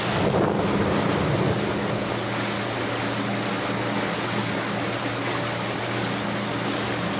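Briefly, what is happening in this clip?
Jet ski engine running with a steady low hum, under constant wind and water noise.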